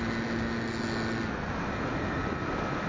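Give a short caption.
FPV model aircraft's motor and propeller running steadily, heard from the onboard camera as a constant whine over rushing noise.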